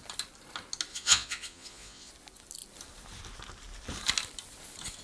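Scattered small clicks and taps of metal and plastic as a Cooler Master Hyper 212 LED tower CPU cooler is forced down onto its AM4 mounting bracket and its retaining clip is worked into place.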